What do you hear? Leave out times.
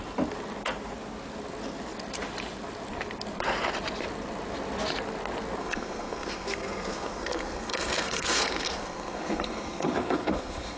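Irregular clicks and light metallic knocks from handling the chrome fittings of an HMV Model 102 portable gramophone, with no record playing.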